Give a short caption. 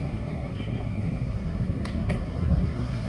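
Street ambience from a phone video.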